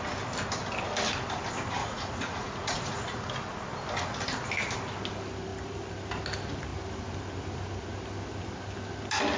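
Scattered light taps and clicks of a kitten's paws and claws on a wooden door frame, with one louder knock near the end.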